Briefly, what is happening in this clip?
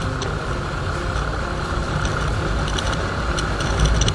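Bajaj Discover motorcycle's single-cylinder four-stroke engine running steadily at cruising speed, heard from the riding position with wind rushing over the microphone. Scattered light clicks come through all along.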